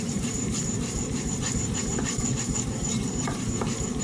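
3V steel knife blade being stroked back and forth over a wet Chosera 3000 water stone loaded with Botan nagura slurry: a steady, repeated rubbing and grinding of steel on abrasive.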